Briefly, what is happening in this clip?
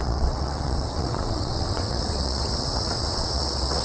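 Steady high-pitched chorus of crickets, with footsteps on dirt and leaf litter and camera handling noise as the person walks.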